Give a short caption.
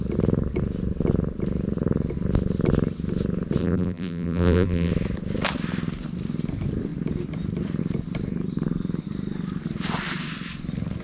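Cat purring loudly and continuously as it is stroked on the head and chin, a sign that it is enjoying the petting. Scattered soft clicks and rustles run over the purr.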